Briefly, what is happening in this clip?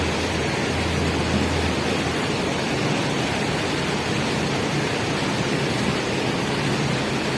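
Heavy rain falling outside, a steady, even rushing hiss.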